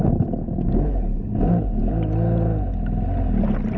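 Stand-up jet ski's engine running loud, starting abruptly and wavering up and down in pitch through the middle.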